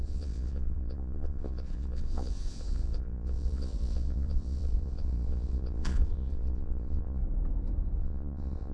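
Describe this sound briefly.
Steady low road and engine rumble inside a moving car's cabin on wet roads.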